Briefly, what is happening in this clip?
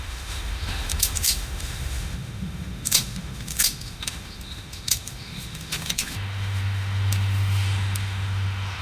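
Six sharp snaps, mostly in pairs, from hands working a grapevine and its wire tie, with small bird chirps and a low steady rumble underneath.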